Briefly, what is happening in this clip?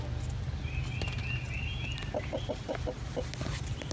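Hens clucking while they peck at watermelon rind.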